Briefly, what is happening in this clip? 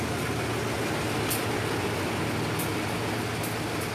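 SRT GEA-class diesel-electric locomotive running as it passes close along the platform, a steady engine hum. A few sharp clicks from the wheels on the rails come through over it.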